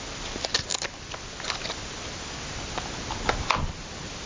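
Steady hiss with scattered light clicks and rustles of small packaging being handled and opened, clustered around a second in and again around three and a half seconds in.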